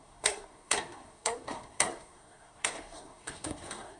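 Perforated steel skimmer clinking against the side of a steel pot as fried pastries are pushed down into sugar syrup: about six sharp taps, roughly one every half second, with quiet between.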